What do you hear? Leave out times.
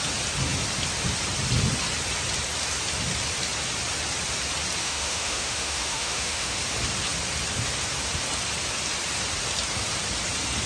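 Heavy rain falling steadily on pavement and puddles. Thunder rumbles under it.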